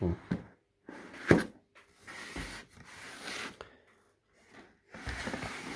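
Cardboard boxes being handled on a wooden table. There is one sharp knock about one and a half seconds in, then two stretches of scraping and rustling as cardboard slides against cardboard.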